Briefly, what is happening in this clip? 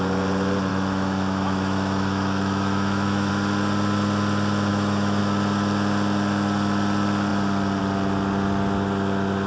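Tandem paramotor's engine and propeller running loud and steady in flight.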